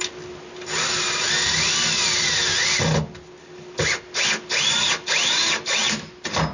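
Power drill driving large SPAX screws: one motor run of about two seconds with its whine rising and falling, a sharp knock, then several short trigger bursts as the screw is run home.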